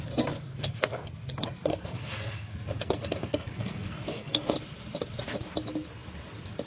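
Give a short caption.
Wet laundry being handled and hung on a clothesline: irregular light clicks, knocks and clatters, over a low steady rumble.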